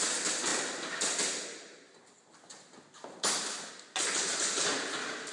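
Airsoft gas blowback pistol fired in quick strings during a practical shooting stage, with BBs striking metal plate targets: sharp shots, several near the start and again about three seconds in, each trailing off with a long echo.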